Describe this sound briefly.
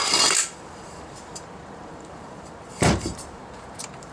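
Pleated paper filter element from a cut-open oil filter, with a metal end cap, being handled on a workbench.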